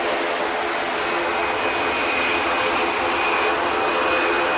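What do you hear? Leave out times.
Boeing 737-800's CFM56-7B jet engines running steadily as the airliner rolls past.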